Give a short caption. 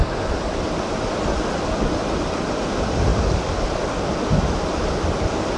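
Steady rushing of water churned by the pond's aerators.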